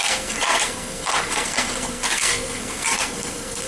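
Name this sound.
candy wrapper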